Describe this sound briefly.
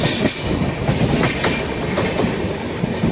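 Passenger train coaches rolling slowly through a station, heard from on board, with the wheels clattering and clicking steadily over rail joints and points.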